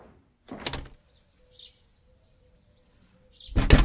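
A door being opened and then pulled shut, the shut the loudest sound, right at the end.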